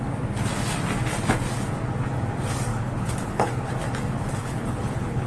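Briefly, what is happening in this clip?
Clear plastic wrap crinkling and rustling as it is handled, in short crackly spells.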